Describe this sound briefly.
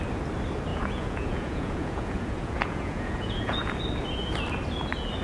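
Steady wind rushing through the woodland trees and on the microphone.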